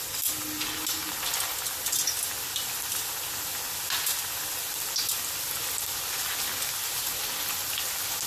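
Corn tortilla flautas sizzling steadily as they shallow-fry in hot oil in a stainless steel skillet, with scattered sharp pops and clicks.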